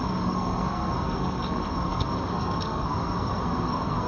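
Red fox eating dry food from a bowl: a scatter of faint crunching clicks in the middle, over a steady hiss and low hum.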